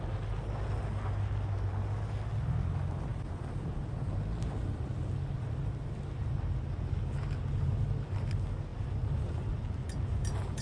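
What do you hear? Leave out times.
Steady low rumble of wind buffeting the microphone, mixed with car engine noise.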